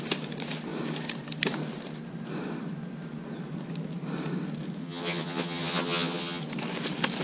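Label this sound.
leaves rustling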